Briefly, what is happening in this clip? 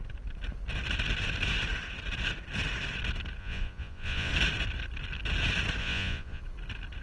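Car driving along a road, heard from beside the passenger window.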